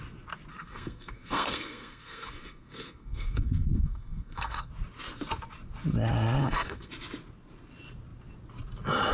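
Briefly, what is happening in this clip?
Close handling noises of hands working on a snowmobile engine's spark plug and plug cap: scattered small clicks, scrapes and rustles, with breathing near the microphone.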